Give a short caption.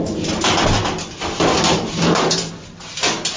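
Knocks, scrapes and clatter of a top-loading washer's plastic tub and basket parts being handled by hand, in uneven bursts.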